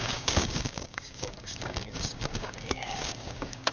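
Plastic garbage bag rustling with irregular clicks and knocks as trash is handled by hand at the curb.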